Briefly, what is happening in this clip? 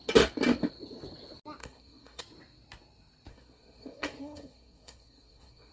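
Insects chirping in a steady high-pitched drone, with scattered light knocks and clicks.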